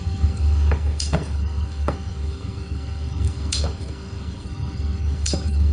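Scissors snipping through elephant bush (Portulacaria afra) stems: three sharp snips about two seconds apart, with a couple of fainter clicks between, over a low steady hum.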